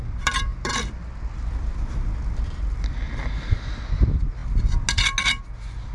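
Bricklaying tools clinking against each other and the blocks: sharp ringing metallic clinks, two about half a second in and a quick run of three or four near the end, over a steady low rumble.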